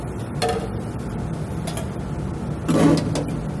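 Low steady room hum with a few light clicks, and one short voice sound about three seconds in.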